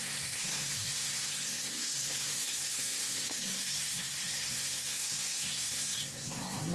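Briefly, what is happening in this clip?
Battered balut eggs deep-frying in hot oil.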